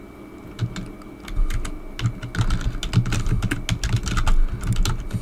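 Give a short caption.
Typing on a computer keyboard.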